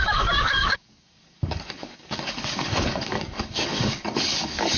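A woman's voice for about a second, cut off suddenly. After a short gap comes irregular scraping and crackling: a cat clawing and pushing at a styrofoam box.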